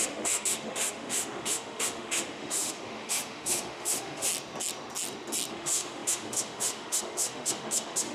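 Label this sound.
ratchet wrench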